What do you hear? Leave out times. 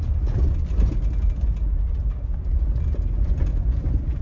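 Jeep Rubicon driving on a gravel road, heard from inside the cab.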